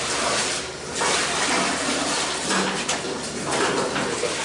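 Sake mash (moromi) being ladled from a steel tank into cloth sake bags: wet sloshing and pouring with knocks of the ladle and bags, the sharpest knock about three seconds in, and short bits of workers' voices.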